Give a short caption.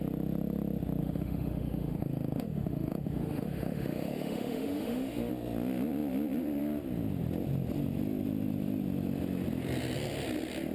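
KTM 250 SX-F four-stroke single-cylinder motocross bike heard onboard while ridden hard, its engine revving up and dropping back again and again with the throttle.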